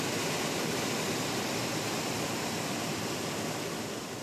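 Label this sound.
river rapids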